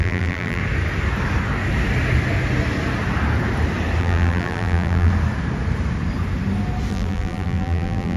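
Steady low outdoor rumble with a hiss on top, like wind on the microphone or distant road traffic, with no distinct events.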